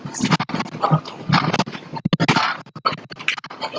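Irregular bursts of scratchy rustling and scuffing from a person moving and dancing close to the microphone, with no steady beat.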